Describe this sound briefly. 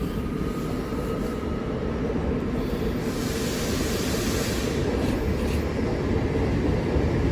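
ÖBB Cityjet double-deck electric train pulling into the platform.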